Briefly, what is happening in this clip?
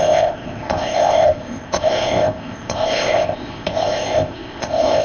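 Hand file drawn across the cast metal brush-holder housing of an antique bipolar dynamo held in a vise.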